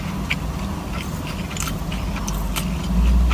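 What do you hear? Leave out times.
A person chewing a bite of a bacon, egg and cheese sandwich on a flaky croissant bun, with faint scattered crunchy clicks over a steady low hum.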